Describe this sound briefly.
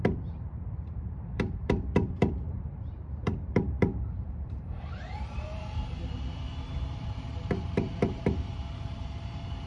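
A hammer tapping the sheet-metal grease dust cap into a front wheel hub, in short runs of quick, light metal knocks around its edge as it is seated.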